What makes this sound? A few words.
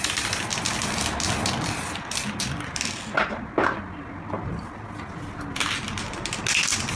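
spray paint can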